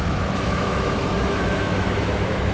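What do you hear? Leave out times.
A BMW X5 E53's 3-litre 24-valve inline-six engine running steadily at idle, with a low, even hum.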